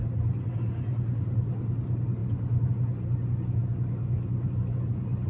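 Semi truck's diesel engine droning steadily with tyre and road noise, heard from inside the cab while cruising at highway speed.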